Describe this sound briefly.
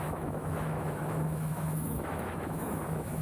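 Strong wind buffeting the microphone and water rushing past a small sailboat under sail.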